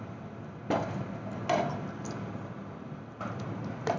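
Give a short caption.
A few sharp knocks.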